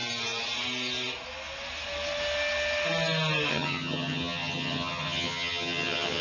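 Electric power drill running continuously, its whine shifting in pitch as the speed and load change.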